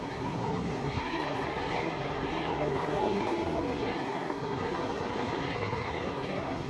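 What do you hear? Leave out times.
A light helicopter with a two-bladed main rotor flying past low, its engine and rotor giving a steady drone.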